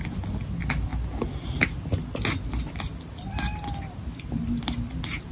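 Kitten chewing and smacking at food in a small dish: faint, irregular little clicks and wet mouth sounds.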